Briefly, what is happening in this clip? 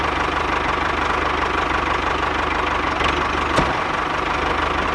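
Tractor engine running steadily, the engine sound of a model tractor.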